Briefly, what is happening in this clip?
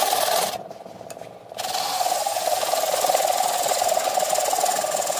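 Wood vessel spinning on a lathe while it is sanded and cut with a turning tool.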